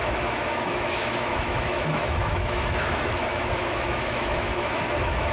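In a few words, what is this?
electric fan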